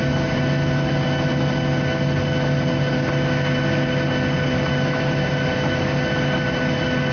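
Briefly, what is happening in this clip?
An airliner's jet engines at taxi power, heard from inside the cabin as the plane taxis: a steady, even drone with several held tones over a low hum.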